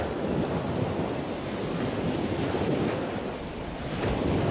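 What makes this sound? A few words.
ocean waves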